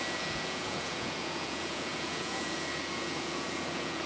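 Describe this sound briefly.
Airbus A319 jet engines running steadily as the airliner taxis, a continuous jet noise with a steady high whine over it.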